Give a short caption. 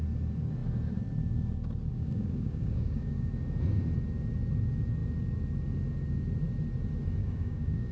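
Suzuki GSX-S1000F's inline-four engine idling with a steady rumble while stopped.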